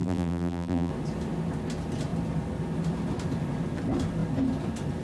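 Passenger train running, heard from inside the carriage: a steady low hum, with a few short knocks about a second in and again near four seconds.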